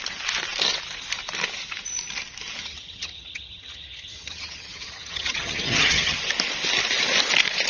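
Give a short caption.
Dry leaf litter rustling and crackling as someone moves through it, in long spells of dense crackle.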